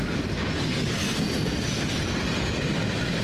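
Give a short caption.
Freight train cars rolling past close by: steel wheels on rail give a steady, loud rumble.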